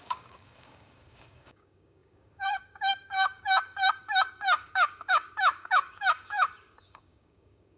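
Turkey yelping: a loud run of about thirteen evenly spaced yelps, about three a second, each breaking downward in pitch, growing louder over the first few. Before it there is faint rustling with a single click.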